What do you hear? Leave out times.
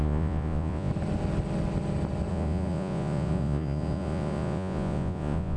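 DJI Phantom 1 quadcopter's motors and propellers running in flight, heard from the camera on board.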